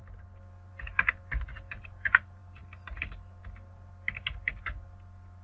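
Computer keyboard typing in three short bursts of keystrokes with pauses between, over a low steady hum.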